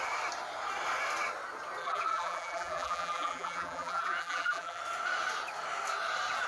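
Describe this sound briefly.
A houseful of caged laying hens clucking together, many overlapping calls in a steady chorus.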